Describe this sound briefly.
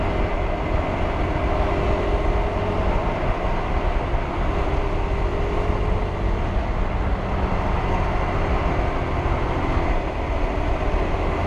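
KTM 390 Adventure's single-cylinder engine running at a steady cruise, its pitch rising and falling slightly, under constant wind and road noise.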